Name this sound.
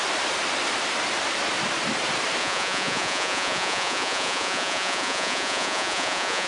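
rain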